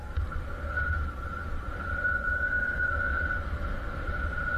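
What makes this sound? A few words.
snowmobile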